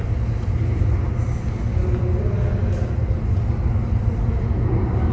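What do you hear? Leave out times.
Low, steady rumble of an R160 subway train approaching through the tunnel.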